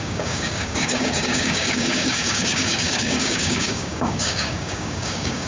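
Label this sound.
colored pencil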